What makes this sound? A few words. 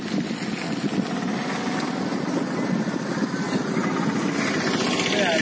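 motor vehicle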